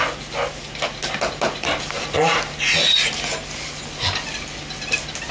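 Dog whining briefly, a short falling cry about two seconds in, among scattered light clicks and taps as dogs move about.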